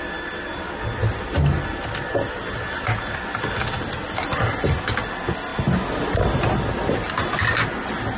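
Hard plastic toy casing parts and wiring being handled and shifted: scattered light clicks, taps and knocks, with a louder knock about one and a half seconds in.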